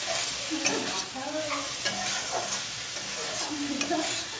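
Diced potato and vegetable samosa filling sizzling as it fries in a metal kadai, while a metal spatula stirs it and scrapes against the pan with repeated clicks.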